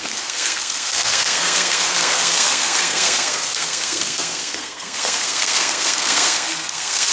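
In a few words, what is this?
plastic sheet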